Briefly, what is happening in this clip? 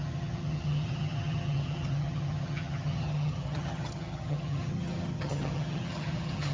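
Lifted Jeep Cherokee XJ's engine being blipped up and down in repeated short surges while crawling over rocks, with occasional knocks.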